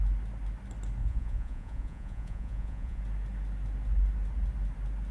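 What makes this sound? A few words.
mouse click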